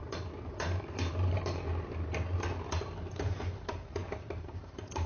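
Two metal-wheeled Beyblade spinning tops, Meteo L-Drago and Galaxy Pegasus, clashing again and again as they spin in a clear plastic stadium. The hits come as sharp, irregular metallic clicks, about two or three a second, over a low steady hum.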